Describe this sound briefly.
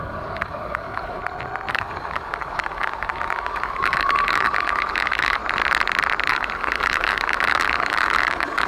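A 1/10 scale RC monster truck's motor whines up in pitch several times as it accelerates.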